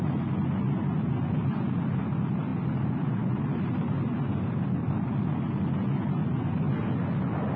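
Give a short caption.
Saturn V rocket's first-stage engines at liftoff.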